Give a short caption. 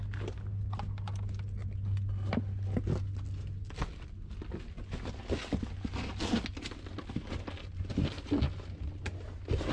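Footsteps crunching and scraping over loose gravel and rubble, with stones knocking, inside a narrow concrete tunnel where the steps echo.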